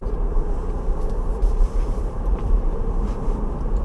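Road and tyre noise inside the cabin of a Tesla Model 3 driving at about 40 mph: a steady low rumble.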